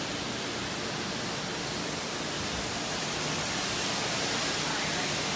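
Steady rushing noise of a light rail train wash, its water spray and brushes working on the outside of the railcar, heard from inside the driver's cab.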